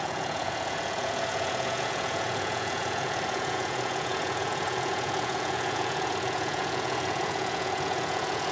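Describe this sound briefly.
2014 Chevrolet Traverse's 3.6-litre V6 idling, heard close up under the open hood as a steady hum under a loud, even hiss.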